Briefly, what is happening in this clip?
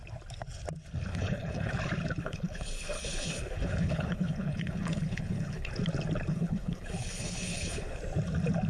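Underwater sound of a scuba diver breathing through a regulator.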